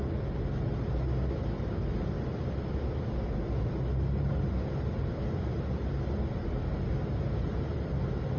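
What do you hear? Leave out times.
Steady low rumble of a moving road vehicle heard from inside the cabin: engine and tyre noise on a wet, flooded road, with a steady hiss above it.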